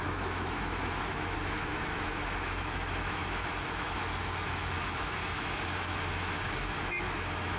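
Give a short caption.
Heavy diesel engines of a crawler bulldozer and a loaded dump truck running steadily.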